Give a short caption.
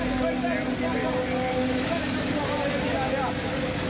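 Heavy diesel construction machinery running steadily at an even pitch, under the chatter of a large crowd.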